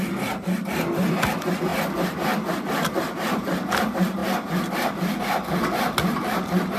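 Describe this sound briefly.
Hand-tool work on a building site: continuous rasping and scraping, with many sharp knocks and taps throughout.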